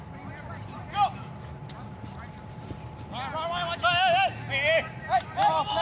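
Men shouting and yelling during a flag football play. There is one short shout about a second in, then loud, high-pitched, wavering yells from about three and a half seconds in to the end.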